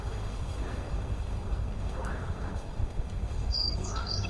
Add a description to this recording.
Afternoon walk in the woods of Zelem on a sunny day in April. You can hear frogs, birds, mosquitos and the wind. Recorded with Zoom H1